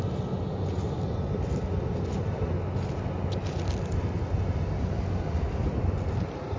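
Farm machinery engine running steadily under a rushing noise, with a few faint clicks.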